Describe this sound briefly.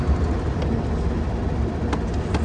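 Cab interior of a new-model Hino Profia truck on the move: steady diesel engine rumble and road noise.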